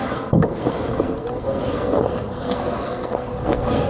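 Power liftgate on a Jeep Grand Wagoneer L opening from the key fob: a sharp click as the latch releases about half a second in, then a faint steady motor hum as the gate rises.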